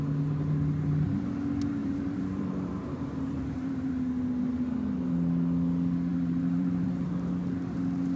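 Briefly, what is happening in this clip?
Car cabin noise while driving on a wet road: a steady engine and drivetrain hum with road noise.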